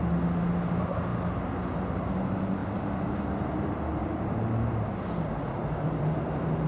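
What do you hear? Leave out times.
Steady distant vehicle rumble with a low, even hum, and no train passing close by.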